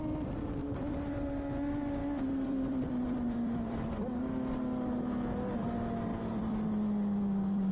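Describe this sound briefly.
Racing motorcycle engine at speed on a track, heard onboard.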